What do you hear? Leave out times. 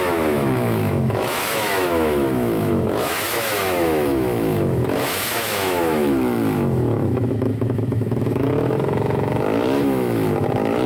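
Two-stroke Yamaha underbone race motorcycle engine revved hard while the bike stands still on a paddock stand.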